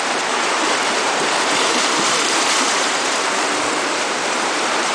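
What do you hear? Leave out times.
Sea waves washing against rocky shore, a steady rush of surf that swells several times.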